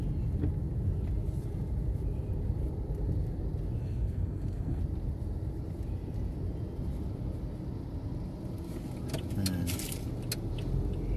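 Steady low rumble of a car's engine and tyres heard from inside the cabin while driving in city traffic, with a few brief rustles about nine and a half seconds in.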